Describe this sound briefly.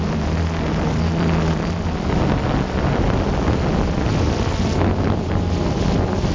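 Multirotor drone's motors and propellers buzzing steadily, close up from the camera on board; the pitch of the whine bends up and down as the throttle changes.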